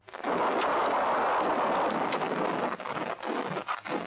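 Storm-force wind buffeting a microphone, a loud rushing noise that starts suddenly about half a second in and wavers near the end.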